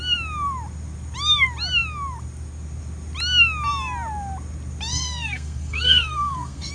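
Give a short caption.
Kitten meowing over and over.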